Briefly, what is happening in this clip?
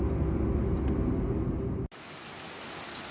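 Heavy rain, heard in four short clips cut one after another.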